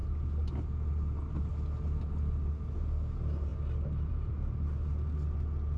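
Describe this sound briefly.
Truck engine running steadily, heard from inside the cab as the truck moves slowly into a parking spot: a deep, even hum.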